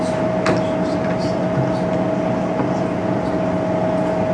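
Room tone: a steady hiss with a constant faint hum, and one soft click less than a second in.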